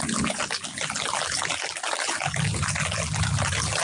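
Light rain pattering and dripping on the leaves of an orange tree, a dense run of small drop ticks. A low rumble joins in about halfway and holds to the end.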